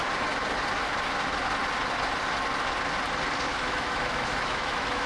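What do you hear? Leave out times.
Steady industrial running noise of a tilting rotary dross furnace, with a forklift's engine running beside it while molten aluminium is tapped, and a constant hum underneath.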